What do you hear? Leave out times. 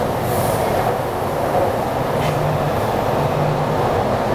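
Interior of a moving Taipei Metro C381 subway train with software-modified traction inverters, running in the tunnel: a steady rumble of wheels and tunnel noise.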